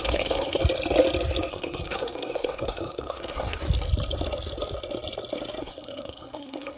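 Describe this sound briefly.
Water running and splashing.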